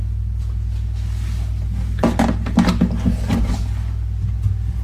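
A short cluster of light clicks and knocks about two seconds in, lasting about a second and a half, as cut zucchini pieces are laid on a baking tray, with a few fainter knocks later. A steady low hum runs underneath.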